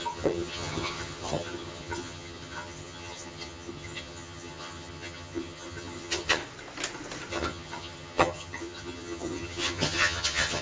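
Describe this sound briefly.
Liquid pouring and sloshing in plastic bottles in a small tiled room, in several runs, with a few sharp knocks of bottles set down on the counter.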